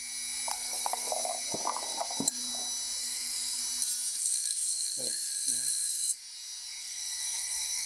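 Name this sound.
rotary tool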